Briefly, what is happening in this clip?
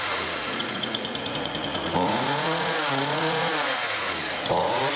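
Gasoline two-stroke chainsaw pull-started.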